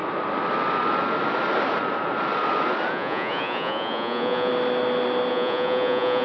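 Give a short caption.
The motor and propeller of a radio-controlled model Spitfire, heard from its onboard camera: a steady whine over rushing air.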